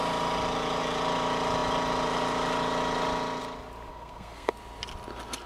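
A small engine running steadily at a constant speed, ending abruptly about three and a half seconds in. A few faint clicks follow.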